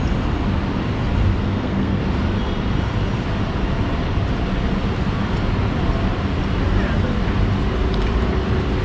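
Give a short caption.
Steady street ambience: a low hum of distant road traffic.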